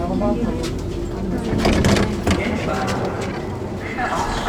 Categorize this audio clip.
Soundscapes > Urban